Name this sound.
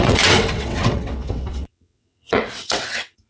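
knife chopping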